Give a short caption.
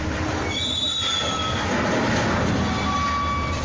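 P&H electric mining rope shovel loading a haul truck: a loud, steady low machinery drone with high squealing tones that come and go. Rock spills from the shovel's dipper into the truck's bed.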